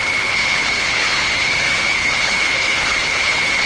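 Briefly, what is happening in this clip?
Brushless motors and 2-inch propellers of a GEPRC Cygnet FPV drone whining steadily at a high, nearly constant pitch in flight, over a steady hiss of air.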